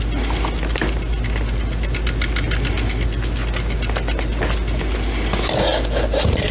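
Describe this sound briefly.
Plastic chainsaw housing parts being handled and fitted together by hand: scattered light clicks and scrapes.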